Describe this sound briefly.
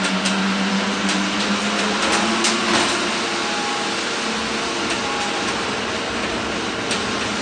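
Cabin noise of an Irizar ie bus 12 battery-electric bus under way: a steady hum and road noise.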